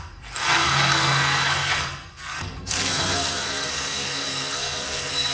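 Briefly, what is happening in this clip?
Handheld electric power tool running in the work of mounting the radiator.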